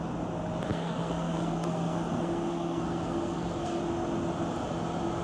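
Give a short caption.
Long-reach tracked excavator's diesel engine running with a steady low drone while the machine swings its boom.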